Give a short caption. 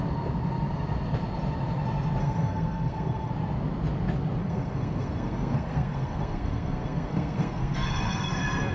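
Metro train running.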